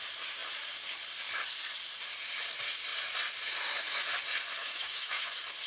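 Compressed-air blow gun blowing a loud, steady hiss to clean out a chainsaw's impulse-line passage. It cuts off suddenly near the end.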